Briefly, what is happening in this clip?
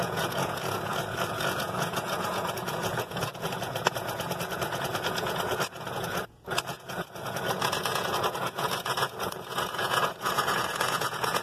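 Scroll saw running, its reciprocating blade cutting a compound cut through a wooden block, steady with a few short pauses.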